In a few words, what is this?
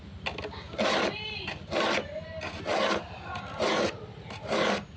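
file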